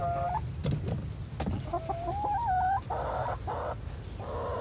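Barred Rock and Australorp hens calling: a short call, then a drawn-out wavering call, then a run of short raspy squawks, with a couple of sharp taps about a second in.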